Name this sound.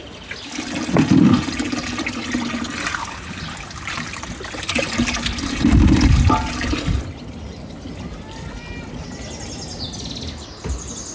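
tap water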